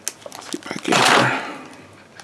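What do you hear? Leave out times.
Handling noise on a wooden tabletop: small clicks and knocks as things are moved and picked up.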